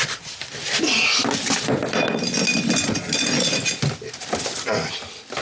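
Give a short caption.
Glass bottles clinking and knocking together as they are pulled out of a cardboard case.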